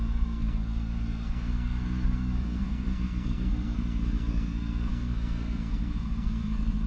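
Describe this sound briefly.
Motorcycle engine heard from on board, running at low road speed. Its note rises and falls with the throttle.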